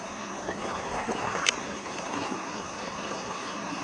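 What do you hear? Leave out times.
Shallow river water rushing and lapping just below the microphone.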